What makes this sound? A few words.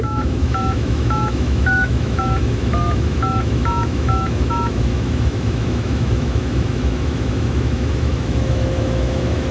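telephone dialing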